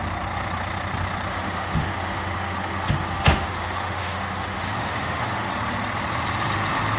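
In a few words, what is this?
fire truck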